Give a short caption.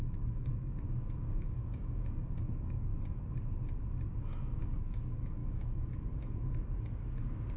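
Steady low road and tyre rumble of a BMW 220d xDrive Gran Coupe driving on the highway at cruising speed.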